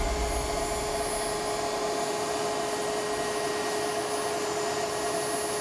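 JetCat P100 model jet turbine running at idle in a BVM Bandit: a steady, even rushing hiss with constant whining tones, neither rising nor falling.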